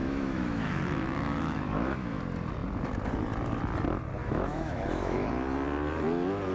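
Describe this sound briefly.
Motocross dirt bike engine revving hard, its pitch rising and falling again and again as the throttle is worked and the gears change.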